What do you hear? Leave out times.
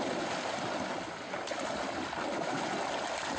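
Two Labrador retrievers splashing and paddling through shallow lake water.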